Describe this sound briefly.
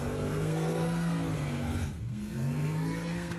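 Car engine revving hard, its pitch climbing and dropping several times, over a steady hiss of spinning tyres in a smoky burnout.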